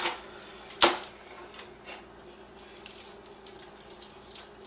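Hand-twisted pepper mill grinding black pepper onto a raw beef rib roast: a run of irregular dry clicks and ticks, with one sharp knock about a second in.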